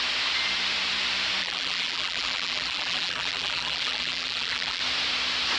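Steady rushing air noise of a wall-mounted fan running, with a faint steady low motor hum underneath.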